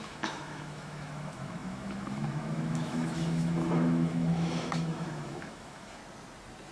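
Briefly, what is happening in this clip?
Short sharp plastic clicks and taps of wire-harness connectors being handled and fitted onto a heat press's control board.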